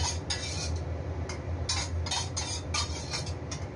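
Metal utensils clinking and scraping against a pan and dishes, in a scattered run of short clicks over a steady low hum.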